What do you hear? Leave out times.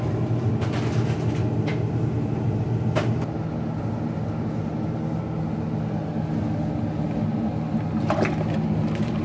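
Steady low mechanical hum, like a kitchen fan or appliance running, with a few light clinks and taps scattered through it.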